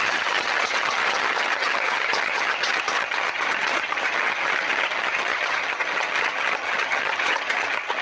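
Audience applauding, breaking out suddenly about a third of half a second in and carrying on as steady, dense clapping.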